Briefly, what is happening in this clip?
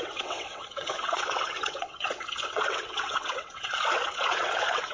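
Silver carp thrashing and splashing in shallow water crowded inside a seine net while hands scoop through them: a continuous patter of small splashes and sloshing.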